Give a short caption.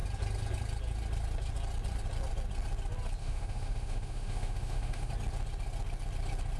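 Cessna Skyhawk's piston engine at idle, a steady low drone heard from inside the cockpit as the plane rolls along the runway after landing.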